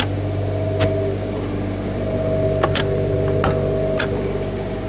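Sharp metallic clicks and ticks from the motorhome's storage compartment door latches and hardware being handled, about six of them at irregular intervals, over a steady low hum.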